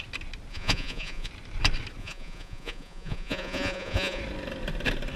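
Small 50 cc ATV engine running under the rider, its hum rising into a wavering engine note from about halfway, with scattered sharp knocks and clicks from the machine bouncing over the rough, icy road.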